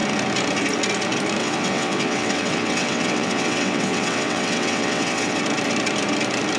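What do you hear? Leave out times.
Monarch engine lathe in low gear taking a heavy roughing cut in 4140 steel with a carbide insert, 0.250 inch deep at 0.021 inch per revolution. The steady cutting noise of the tool shearing metal sits over a steady hum from the machine, with the chips breaking off as it goes.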